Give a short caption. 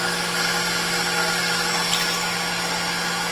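Electric stand mixer whipping egg whites for meringue: a click.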